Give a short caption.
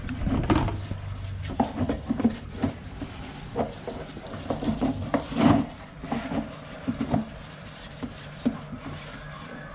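Irregular splashing of water with clatter and knocks of things being handled and washed.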